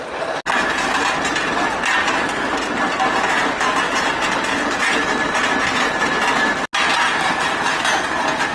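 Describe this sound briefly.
Steam traction engines running.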